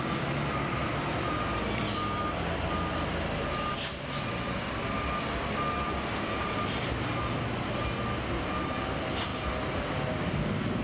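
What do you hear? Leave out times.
Heavy diesel trucks running under load up a steep hairpin.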